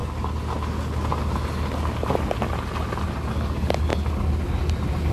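Car engine running steadily in first gear, heard from inside the cabin, with tyres crunching over a gravel road and small stones ticking now and then.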